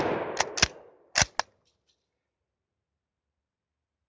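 A shot from an Ishapore No.1 Mk III Lee-Enfield .303 rifle right at the start, ringing out and fading over about a second. It is followed by four sharp metallic clicks in two quick pairs as the bolt is worked open and closed to chamber the next round.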